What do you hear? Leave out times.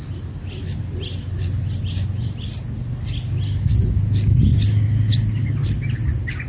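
Red-vented bulbul nestlings begging for food.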